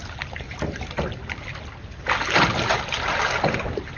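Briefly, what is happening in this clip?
A tiger splashing and sloshing the water of a round metal stock tank as it plays with a floating block of ice.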